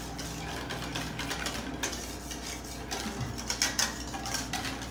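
Wire whisk beating Greek yogurt and molasses in a metal mixing bowl, its wires clicking and scraping against the bowl in quick strokes. The clicks get a little louder about four seconds in.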